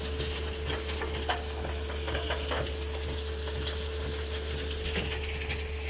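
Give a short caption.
Heavy diesel machinery working: a John Deere 323E compact track loader moving soil beside a running Komptech Joker mobile trommel screen.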